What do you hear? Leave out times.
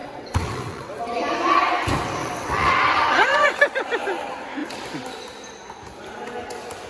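Volleyball being hit hard in practice.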